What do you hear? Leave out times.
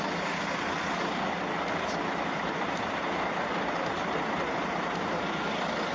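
Steady running noise of the diesel engines of parked tour coaches and lorries close by.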